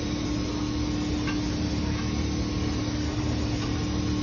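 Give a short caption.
Mobile misting robot running as it rolls along: a steady fan-like whoosh with a continuous low hum.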